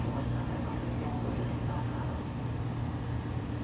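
Seibu 2000 series electric train running, heard from inside the car: a steady running rumble with a low hum. The car's wheels have flat spots.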